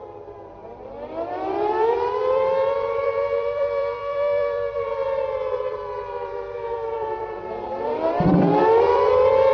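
Carter electromechanical civil defence siren wailing with two close notes. It starts low, winds up about a second in, holds, sags, then rises again about three-quarters of the way through, with a short knock as it rises.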